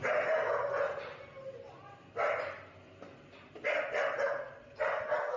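Dog barking: four loud barks spaced about a second and a half apart.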